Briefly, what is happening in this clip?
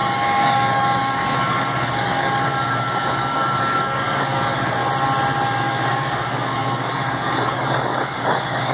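EMD SD40T-2 diesel-electric locomotives, with turbocharged two-stroke V16 engines, pulling a freight train away under heavy load.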